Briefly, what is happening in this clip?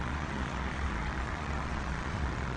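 Steady road traffic.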